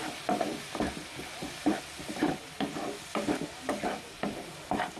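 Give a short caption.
Wooden spatula scraping and tapping in a non-stick wok as egg and chopped vegetables with soy sauce are stirred and fried, over a steady sizzle.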